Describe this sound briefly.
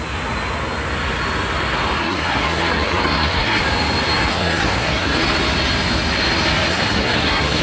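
Lockheed C-5 Galaxy's four turbofan engines passing low overhead on approach: a steady jet roar with a low drone and a high whine on top, growing steadily louder as the aircraft nears.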